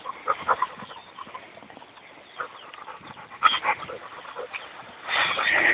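A Labrador panting faintly as it pushes through tall wheat, with scattered soft rustles of the stalks and a stronger breathy stretch near the end.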